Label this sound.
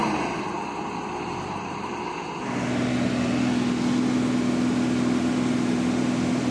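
truck engine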